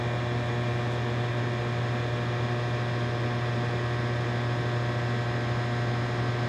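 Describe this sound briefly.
Steady electrical hum, one low drone with several fixed higher tones over it, unchanging throughout: the room tone of a large aircraft hangar.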